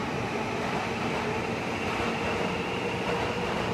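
Seibu 2000 series electric train standing at the platform, its onboard equipment giving a steady hum with several constant tones.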